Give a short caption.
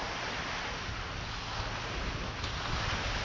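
Ocean surf breaking and washing up on a sandy beach, swelling and easing as each wave comes in. Wind rumbles on the microphone throughout.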